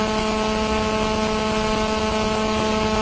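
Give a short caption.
Steady electrical mains hum: a low, unchanging buzz made of several steady tones, with nothing else over it.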